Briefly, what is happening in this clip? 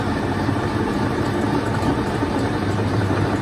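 Metal lathe running steadily, turning a steel bush pin with the cutting tool against the workpiece.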